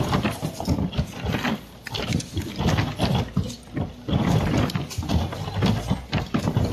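Soil and clods of earth thrown down onto wooden coffin lids in a grave, landing in a rapid, irregular run of dull thuds with scattering dirt.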